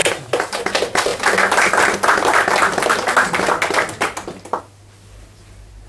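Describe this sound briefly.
Small audience applauding.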